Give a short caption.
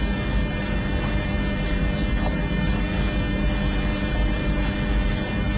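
Steady electrical mains hum with a faint hiss beneath it; nothing else stands out.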